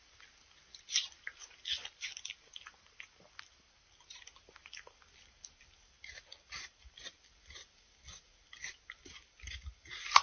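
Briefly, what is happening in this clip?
Toy terrier chewing a piece of raw apple.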